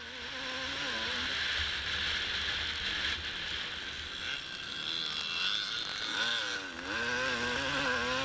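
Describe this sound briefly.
Suzuki RM250 two-stroke single-cylinder motocross engine running hard under load, heard from the bike itself, its pitch rising and falling as the throttle is worked and gears change.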